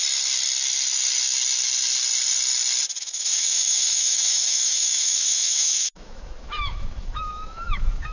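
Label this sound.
animal calls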